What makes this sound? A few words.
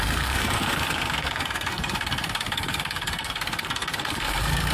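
tractor engine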